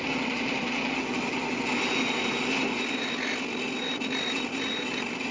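Bandsaw running and cutting wood as a laminated wooden wheel is turned into the blade to trim its rim: a steady motor hum under a continuous hissing saw noise.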